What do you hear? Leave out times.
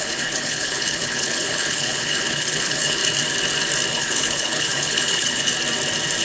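Fluidmaster 400A fill valve refilling a toilet tank after a flush.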